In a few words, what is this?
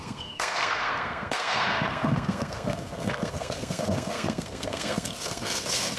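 dog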